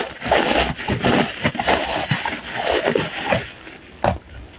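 Plastic bubble wrap crinkling and rustling as a handheld magnifying glass is pulled out of it. The crinkling stops after about three and a half seconds, followed by a single sharp click.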